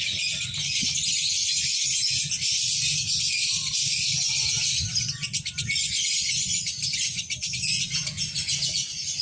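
A group of caged lovebirds chattering continuously in dense, high-pitched twittering and chirping, a little less intense in the second half.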